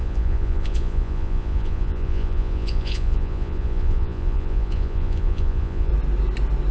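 A few faint clicks as fingers turn a small die-cast metal toy car, over a steady low hum.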